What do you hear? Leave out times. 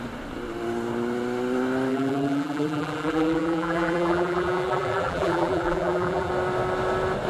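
Kawasaki Z800 inline-four engine with a loud exhaust, heard from the rider's seat while riding. The engine note holds, dips briefly.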